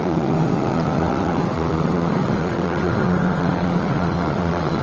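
Road traffic: a steady rush of passing vehicles, with a low engine hum that grows stronger in the second half.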